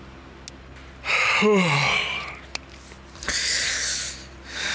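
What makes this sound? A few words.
sigh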